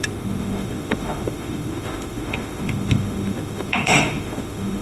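Small knife blade prying at the seam of an IKEA TRETAKT smart plug's plastic housing: faint scraping ticks, then two sharp clicks about four seconds in as a snap-fit clip gives way.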